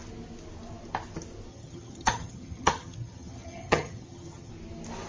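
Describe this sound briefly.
Boiled potato pieces being mixed into a thick maida and cornflour batter in a bowl, giving irregular sharp clicks and soft wet squelches.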